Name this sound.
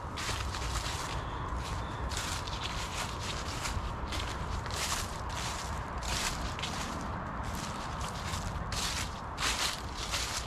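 footsteps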